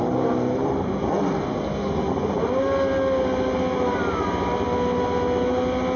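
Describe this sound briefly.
Two sport motorcycles' engines revving in short rising and falling blips.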